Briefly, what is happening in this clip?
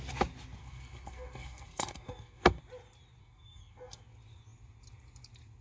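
Irregular sharp metallic clicks and clinks of an 8 mm socket and ratchet working the one bolt that holds a blower motor resistor.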